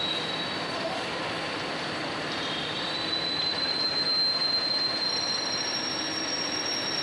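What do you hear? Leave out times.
CNC spiral bevel gear cutting machine generating a bevel gear: its face-mill cutter head cutting through the gear blank under a spray of cutting fluid.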